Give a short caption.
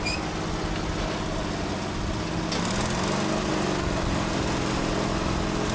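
MTD 995-series garden tractor engine running under load while its Kwik-Way hydraulic front loader lifts a heavy small diesel engine and generator off a trailer, a load that is way too heavy for this tractor.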